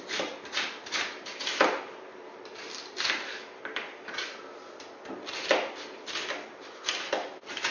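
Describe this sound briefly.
Kitchen knife chopping a red bell pepper on a plastic cutting board.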